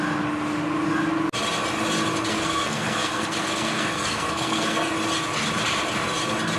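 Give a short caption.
Mazak conventional lathe turning the crowned face of a 600 mm flat-belt pulley.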